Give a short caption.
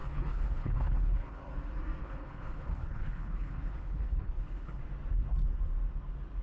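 Road and traffic noise from a car driving through city streets: a steady low rumble of engines and tyres.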